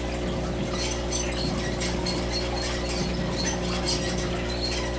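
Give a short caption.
Degus and gerbils scratching and rustling about in their tank bedding, with irregular small clicks and scattered short high chirps, over a steady low hum.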